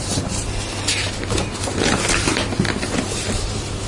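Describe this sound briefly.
A sheet of paper being handled, folded and creased by hand: scattered crinkles and rustles.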